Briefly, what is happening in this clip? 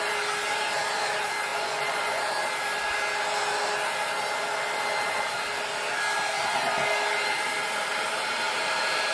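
Handheld heat gun running steadily: blown-air rush with a constant motor whine, aimed at wet epoxy resin to push the white pigment into frothy wave lacing.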